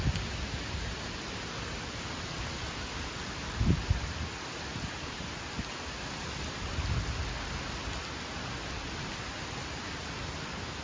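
Heavy rain: a steady hiss of a downpour falling on trees and a paved terrace, with a few brief low thumps, the strongest about a third of the way in.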